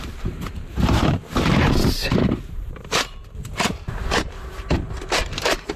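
Plastic storage tote being opened and rummaged through, with scraping and dull knocks of the snowy lid and bin, then about five sharp plastic clicks a second or so apart as a Nerf Elite foam-dart blaster is taken out and handled.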